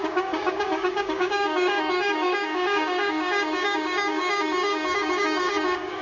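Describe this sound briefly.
Many vehicle horns from a long convoy of minibuses, buses, trucks and taxis honking together, a dense mix of overlapping horn tones that goes on without a break, sounded in salute to fallen soldiers and police.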